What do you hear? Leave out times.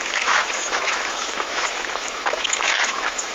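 Footsteps and rustling through dry leaves and undergrowth: irregular faint crackles and crunches.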